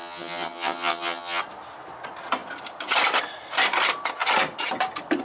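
Socket ratchet clicking in short bursts, stroke after stroke, as a bolt is worked loose in an engine bay.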